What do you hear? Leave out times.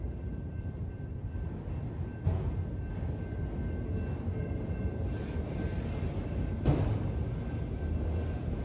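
A train rolling past on the rails.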